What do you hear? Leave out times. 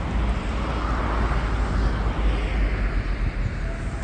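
City street traffic noise: a steady low rumble with a vehicle passing.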